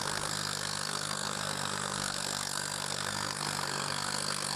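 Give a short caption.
Antique farm tractor engine running steadily under load as it pulls a weight-transfer sled.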